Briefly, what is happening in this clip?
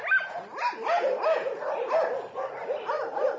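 Dogs barking.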